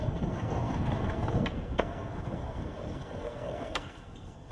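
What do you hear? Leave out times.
Skateboard wheels rolling on concrete, with several sharp clacks of the board.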